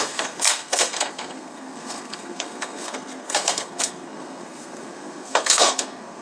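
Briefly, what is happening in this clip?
Plastic snap clips of an HP G71 laptop's screen bezel popping loose as the bezel is pried off by hand: a scattered series of sharp plastic clicks and snaps, some in quick pairs.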